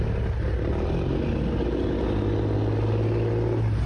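A fishing boat's diesel engine running loud and steady while manoeuvring, with a deeper engine tone coming in about two seconds in and dropping away near the end.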